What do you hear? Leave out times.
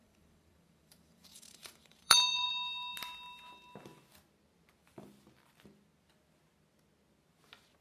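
Paper leaflet being handled and unfolded.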